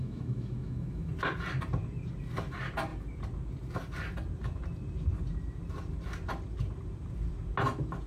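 Kitchen knife cutting leek and raw pork on a wooden cutting board: a few irregular sharp knocks of the blade meeting the board, the loudest about one and a half seconds in and near the end, over a low steady hum.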